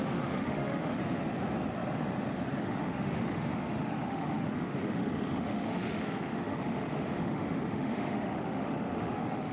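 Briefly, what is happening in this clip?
Several BAE Hawk T1 jets' Rolls-Royce Adour turbofans at high power as the jets roll down the runway together for takeoff: loud, steady jet noise with no break.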